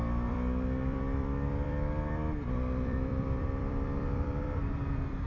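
Husqvarna Vitpilen 250's single-cylinder engine pulling through the gears on an aftermarket underbelly exhaust. The pitch climbs steadily and drops at an upshift about two and a half seconds in, then climbs again and drops at a second shift near the end. The exhaust sounds close to stock, with just a little more bass.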